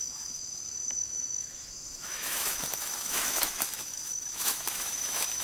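Night insects trilling in a steady, continuous high tone. From about two seconds in, footsteps crunch and brush rustles as people push through dry undergrowth and leaf litter.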